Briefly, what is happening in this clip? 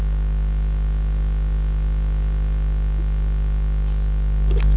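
Steady low electrical hum on the recording.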